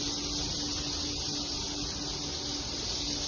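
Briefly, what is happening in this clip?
Dense, steady high twittering of a large flock of swiftlets flying inside a swiftlet nesting house, with a low steady hum beneath.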